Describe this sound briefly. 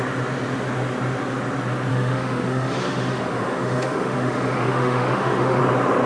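Distant search-and-rescue helicopter hovering: a steady low drone from its rotors and engines that swells and eases slightly.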